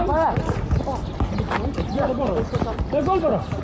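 Several men shouting and calling out to each other during a football game, their calls overlapping. There are a few sharp thuds of the ball being kicked and bouncing on the hard court.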